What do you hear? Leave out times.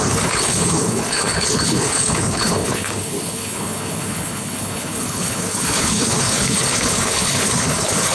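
Numatic Hetty HET-160 tub vacuum cleaner running, its bare metal wand sucking small stones off a carpet, the stones clattering and rattling as they are drawn up the tube and hose.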